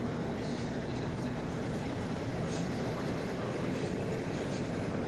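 Przewozy Regionalne passenger coaches rolling past along an underground station platform: a steady, loud running noise of wheels on rails, with a few faint clicks.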